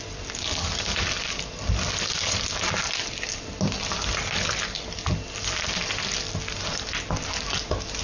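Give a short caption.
A hand squeezing and mixing wet onion bhaji batter of sliced onion and gram flour in a stainless steel bowl, making an irregular wet squelching crackle with a few louder thumps.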